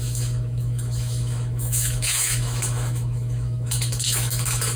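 A steady low hum, with one short hiss about two and a half seconds in and light handling clicks near the end.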